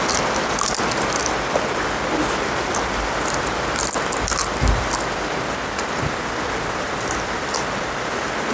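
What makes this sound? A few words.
papad crunching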